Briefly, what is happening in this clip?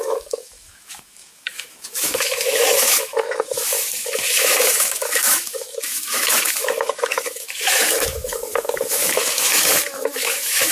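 Hand-held berry-picking comb raked again and again through bilberry bushes: a dense, irregular rustling and rattling of tines, stems, leaves and berries.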